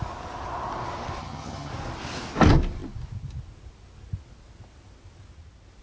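Second-row seat of a 2019 Hyundai Santa Fe sliding along its track with a rustling, scraping noise, then stopping with one loud, heavy thump about two seconds in.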